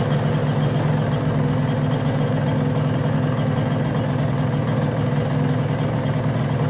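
Yamaha TZM 150's single-cylinder two-stroke engine idling steadily, running again after ten years laid up.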